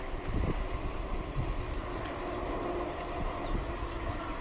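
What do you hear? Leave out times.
Electric bike at cruising speed: wind rumble on the handlebar microphone and tyre noise under a steady motor whine.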